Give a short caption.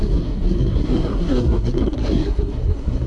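Strong wind buffeting the camera's microphone: a loud, low rumble that rises and falls in gusts.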